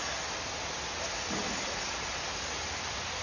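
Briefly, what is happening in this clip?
Water from a rock-shaped fountain splashing down in a steady rush, an even hiss with no let-up.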